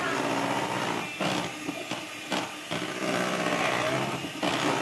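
Handheld electric mixer running steadily, its beaters whirring through banana cake batter in a glass bowl, with a few short knocks.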